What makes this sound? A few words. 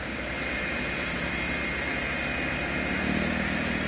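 rail vehicle engine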